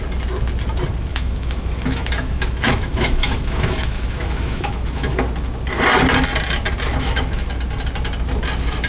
Baseline Sub, Boulder, CO, USA - Sound of Cooking